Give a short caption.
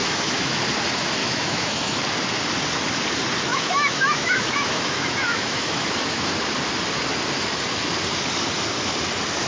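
Muddy floodwater rushing through a breach in an earth embankment and pouring into a pond: a loud, steady rush of churning water.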